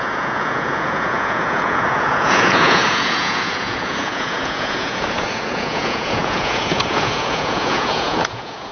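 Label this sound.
fireworks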